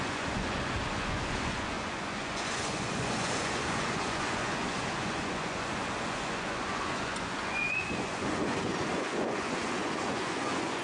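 Strong wind buffeting the microphone over choppy water, with waves splashing and breaking. The gusts grow stronger in the last few seconds.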